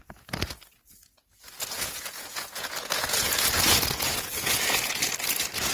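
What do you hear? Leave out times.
Plastic poly mailer and the plastic bags inside it being torn open and handled by hand.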